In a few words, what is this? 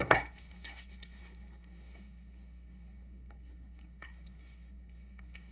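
tape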